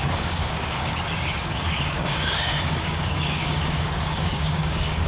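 Ground beef, onion and diced green chilies sizzling in a cast-iron skillet on a grill, with faint scattered crackles as the chilies drop in, over a low steady hum.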